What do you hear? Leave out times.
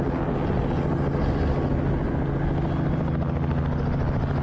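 A tour helicopter taking off close by: the rapid, even chop of its rotor blades over loud engine noise.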